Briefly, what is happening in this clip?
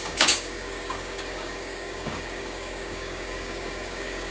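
Pneumatic nail gun driving nails into wooden ceiling boards.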